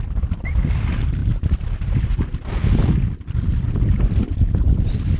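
Wind buffeting the microphone over water sloshing against a pedal kayak's hull on a choppy sea, as a steady, uneven rumble.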